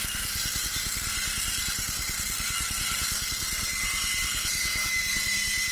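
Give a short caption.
Small electric motor driving the screw-and-linkage lift mechanism in the neck of a 1/14-scale RC lowboy trailer.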